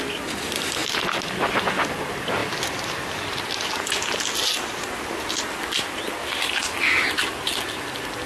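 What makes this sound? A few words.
quail chick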